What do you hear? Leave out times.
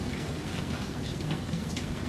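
Steady background hiss of a large meeting room, with faint scattered clicks and rustles.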